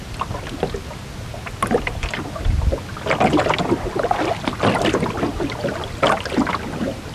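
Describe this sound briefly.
Small waves lapping and slapping irregularly against the aluminum hull of a fishing boat, over a steady low rumble.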